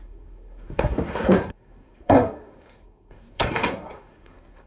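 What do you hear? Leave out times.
Metal desk lamp clanking.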